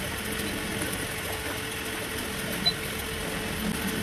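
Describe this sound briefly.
Steady mechanical background noise with a few short knocks and rustles of a parcel being unwrapped and an amplifier board with its cables being handled on a bench.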